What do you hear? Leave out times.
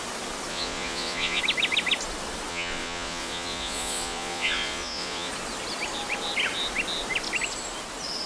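Steady rush of flowing water with many birds calling over it: short chirps and whistles throughout, and several rapid trills.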